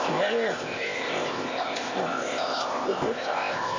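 Indistinct chatter of several voices talking at once in an indoor sports hall.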